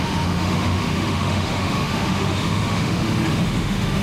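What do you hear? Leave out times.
Amphibious tour bus's engine running steadily while afloat, a loud, even low drone heard from inside the cabin, with a faint high whine above it.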